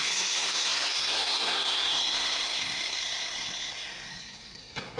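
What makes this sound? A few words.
angle grinder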